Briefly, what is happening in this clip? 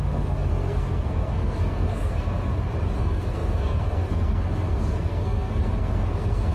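Cabin noise of a Scania K230UB diesel city bus under way: a steady low rumble of engine and road noise.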